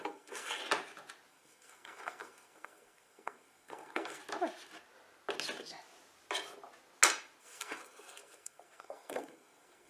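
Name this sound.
potato cubes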